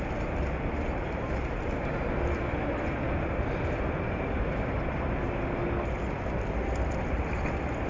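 Steady low rumble of background noise in a large exhibition hall, even throughout, with no single distinct event.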